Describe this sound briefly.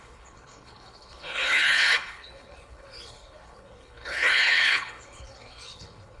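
Toco toucan calling.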